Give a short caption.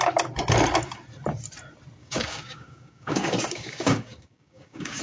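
Clicks and knocks of a Juki MO-50E overlock's plastic and metal parts being handled and set down.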